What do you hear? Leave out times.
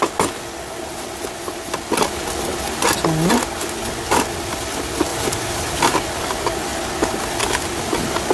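Coarse granite potting grit (masato) rattling and clicking as it is poured and worked around a small succulent being potted up. Scattered small clicks and short rustles.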